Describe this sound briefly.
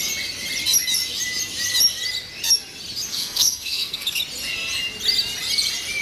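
A flock of lories and lorikeets calling: a continuous din of high-pitched screeches and chirps.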